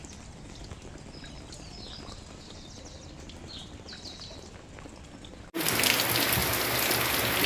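Rain falling, with a few short bird chirps over a soft hiss. About five and a half seconds in it cuts suddenly to heavy rain: a much louder, steady hiss.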